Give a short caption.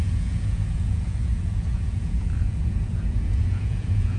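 Steady low rumble inside a moving car's cabin, engine and road noise together, with a fainter hiss of tyres on the wet road.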